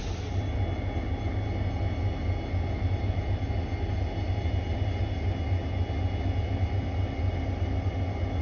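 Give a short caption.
EMD diesel-electric locomotive idling.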